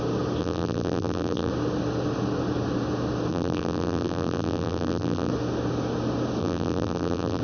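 Steady low hum of running aquarium equipment, with a constant faint watery hiss and no distinct events.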